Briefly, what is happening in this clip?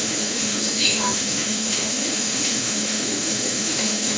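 Water running steadily from a tap, with a few light clinks and knocks.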